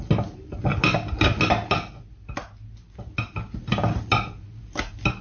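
Kitchen utensils knocking and clinking against bowls and dishes in irregular strokes, some of the clinks ringing briefly, over a faint low hum.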